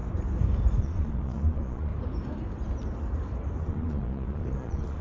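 Outdoor background noise: a steady low rumble, with a few faint, short, high bird chirps near the end.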